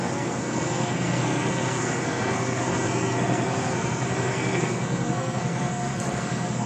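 Lifted pickup truck's engine idling steadily close by, a low even drone; a higher tone in it drops out about four and a half seconds in.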